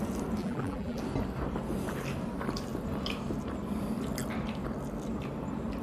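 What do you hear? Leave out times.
Eating by hand: soft squishing of rice and curry being mixed with fingers on a plate, and chewing, with scattered small clicks.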